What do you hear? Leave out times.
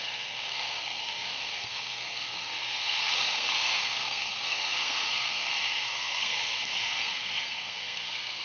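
Ammonium dichromate decomposing in a clay model volcano: a steady hiss as the reaction throws up ash.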